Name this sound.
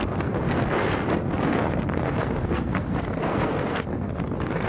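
wind noise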